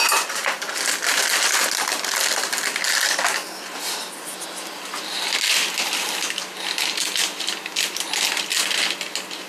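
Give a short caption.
A plastic bag of pancake mix crinkling and rustling as it is handled and opened.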